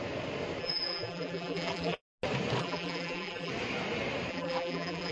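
Steady background din of a busy street food stall, an even noisy wash with no clear speech, cutting out completely for a moment a little over one and a half seconds in.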